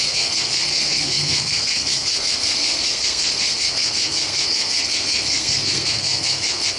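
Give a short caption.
Cicadas singing in a dense, steady chorus: a fast, pulsing buzz.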